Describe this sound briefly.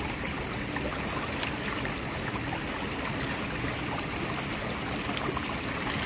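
River water running steadily over a shallow riffle, a continuous even rush of flowing water.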